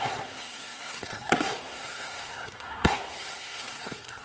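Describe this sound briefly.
A ground firework going off on the pavement.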